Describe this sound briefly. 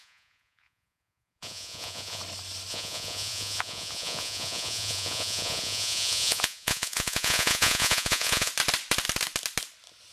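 Consumer firework ground fountains.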